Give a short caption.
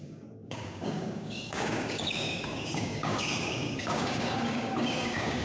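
Badminton rally.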